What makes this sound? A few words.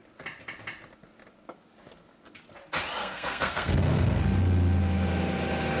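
car engine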